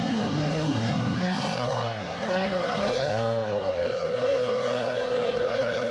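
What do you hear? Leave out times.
Rock bouncer buggy engine revving hard as it climbs a steep dirt hill, the pitch surging up and dropping back again and again.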